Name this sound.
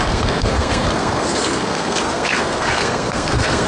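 ocean waves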